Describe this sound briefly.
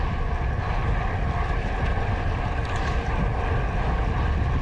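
Wind buffeting the microphone on a moving vehicle, a heavy low rumble over a steady droning hum.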